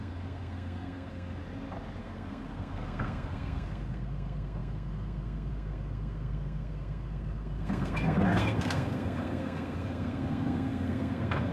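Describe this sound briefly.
Doosan DX235LCR crawler excavator's diesel engine running steadily during demolition, with several crashes of falling masonry and debris.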